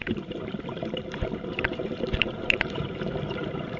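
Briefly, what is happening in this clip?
Scuba diver breathing through a regulator underwater.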